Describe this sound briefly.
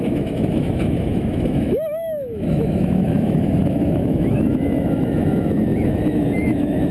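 Wind rushing over the camera microphone and the steel inverted coaster train rumbling along its track through the first drop and turns.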